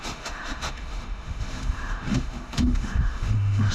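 Small clicks and knocks of a knife and a mango being handled on a chopping board, with one sharp knock about three seconds in.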